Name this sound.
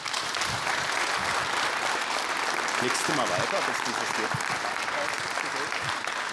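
applause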